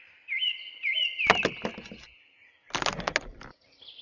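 Small birds chirping in repeated short tweets, broken by sharp plastic clatters about one and a half seconds in and a quick rattle of clicks around three seconds in as a toy plastic picket fence is set in place.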